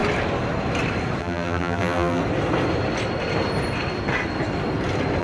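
Pacific National 81 class diesel locomotives hauling an empty train of grain hoppers at walking pace, engines running, with wagon wheels knocking over the rail about once a second and a faint thin wheel squeal.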